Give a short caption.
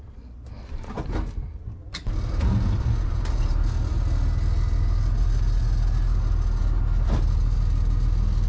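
Delivery step van heard from inside its cab: a few clicks and knocks.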